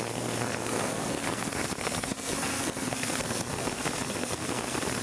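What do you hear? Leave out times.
3DR Solo quadcopter's electric motors and propellers whirring steadily in flight, heard from the camera mounted on the drone itself: a steady low hum over a wash of rotor and wind noise.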